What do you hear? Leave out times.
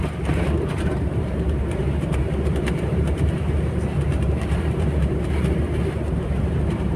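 Steady road and engine rumble of a vehicle cruising on a highway, heard from inside the cabin.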